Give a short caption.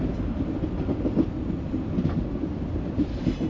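Hussain Sagar Express passenger train running on the track: a steady low rumble with scattered sharp clicks from the wheels and rails.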